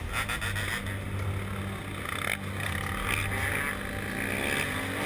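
Motocross bike engines idling and being revved as the riders pull away, the pitch rising in a few revs from about three seconds in.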